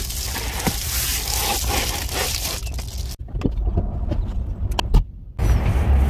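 Rustling and handling noise inside a pickup truck cab, then several sharp clicks ending in one loud clack, followed by a low rumble near the end.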